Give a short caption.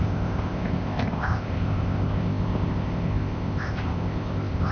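Crows cawing.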